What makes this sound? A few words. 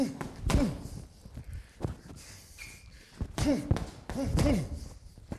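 punching bag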